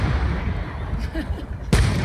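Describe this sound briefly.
Aerial firework shells bursting overhead.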